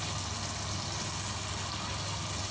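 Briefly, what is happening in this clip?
Chicken masala frying in a nonstick wok with a steady sizzle while yogurt is poured in, over a steady low hum.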